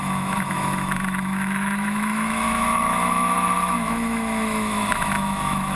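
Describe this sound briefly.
Suzuki GSX-R600 K7's inline-four engine heard from the rider's seat at road speed, its pitch rising and falling gently with the throttle through the bends.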